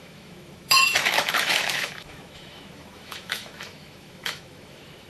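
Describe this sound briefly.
A metal spoon in a ceramic bowl of oatmeal.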